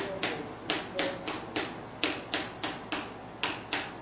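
Chalk tapping on a blackboard in a quick, uneven run of short strokes, about five a second, as small marks are jotted in one after another.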